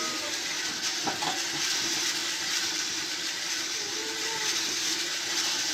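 Coffee beans tumbling inside a hand-cranked metal roasting drum over a wood-fired stove: a steady rattling hiss as the drum is turned.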